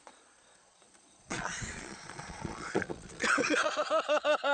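A man makes a breathy, rasping 'pwaa' noise with his hands cupped over his face, lasting about two seconds about one and a half seconds in. Loud rhythmic laughter follows, about four 'ha's a second.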